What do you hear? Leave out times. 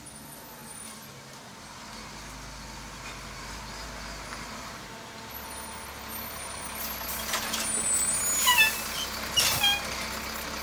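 Diesel garbage truck running.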